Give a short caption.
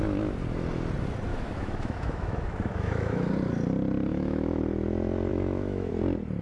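Off-road motorcycle engine under way on a dirt trail, revving up and easing off several times so its pitch rises and falls.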